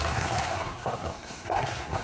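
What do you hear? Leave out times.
A few faint, sharp clicks and a soft rustle or breath close to the microphone in a small room.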